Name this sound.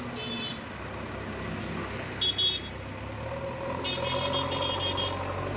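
backhoe loader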